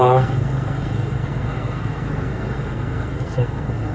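Steady low hum inside the cabin of a stationary Mahindra XUV500: its 2.2-litre engine idling.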